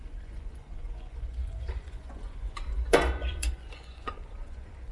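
A few clinks and knocks of dishes and utensils being handled, the loudest about three seconds in with a brief ringing, over a steady low rumble.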